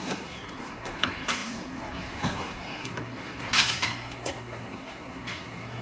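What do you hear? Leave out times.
Scattered light clicks and taps as a soldering iron and a thermistor's wire leads are handled against a 3D-printer heated bed and its connector pins.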